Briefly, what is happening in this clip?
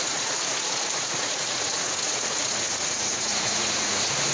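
Heavy cyclone rain pouring down steadily.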